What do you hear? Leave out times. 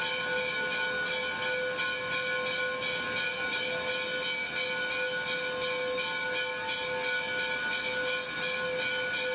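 Canadian National 2-8-2 steam locomotive #3254 hissing steam.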